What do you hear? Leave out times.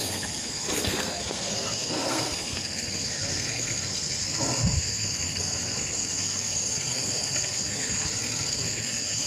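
A steady, high-pitched chorus of insects, with a few footsteps on a grassy footpath.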